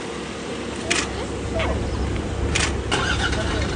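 Safari game-drive vehicle's engine running, its low rumble growing louder about halfway through, with a few short sharp clicks.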